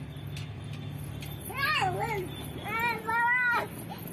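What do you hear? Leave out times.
A young child's voice.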